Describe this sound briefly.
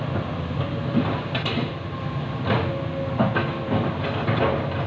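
Komatsu PC200 hydraulic excavator's diesel engine running steadily under load, with irregular clanks and knocks from its steel crawler tracks and bucket as it hauls itself through a muddy river bed. The rush of the flowing river sits underneath.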